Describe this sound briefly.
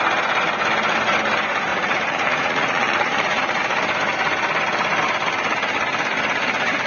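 Massey Ferguson 385 diesel tractor engine running close to the microphone, a steady, dense clatter that holds at an even level throughout.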